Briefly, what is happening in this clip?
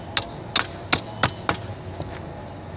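A hammer driving a nail into a wooden pole.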